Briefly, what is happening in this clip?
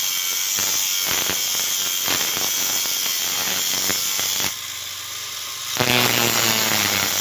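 Electric angle grinder with a cut-off disc cutting through steel rebar: a steady high whine and hiss with uneven grinding strokes as the disc bites the bar.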